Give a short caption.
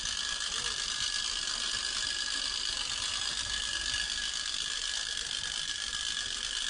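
Clockwork spring motor of a Kovap tinplate ladybird toy running as it crawls across a table.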